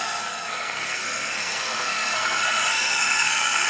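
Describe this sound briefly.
A steady machine hum with scattered clicks and knocks.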